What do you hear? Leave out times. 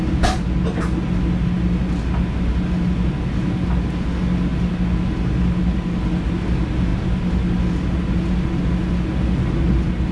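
Cab of an NS DDZ double-deck electric train running along the line: a steady rumble of wheels on rail under an even electrical hum.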